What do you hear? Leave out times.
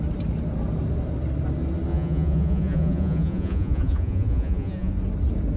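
Low rumble of a coach's engine and the road, heard from inside the passenger cabin, with indistinct chatter from the passengers.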